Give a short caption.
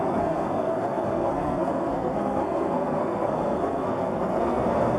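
Steady, loud rushing noise inside a freighter aircraft's cargo deck in flight, an even roar of engines and airflow through the airframe with small swells in level.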